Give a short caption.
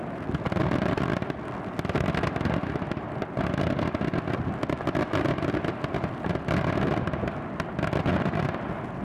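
Daytime aerial fireworks.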